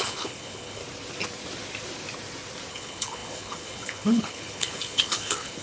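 Close-miked chewing of a mouthful of fried eggplant box, with scattered soft mouth clicks. A short hum comes a little over four seconds in, followed by a few more clicks.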